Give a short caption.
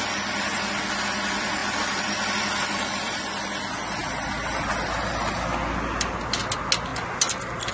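Metal lathe running steadily while its cutting tool turns a flange for a stove, a constant motor hum with the noise of the cut.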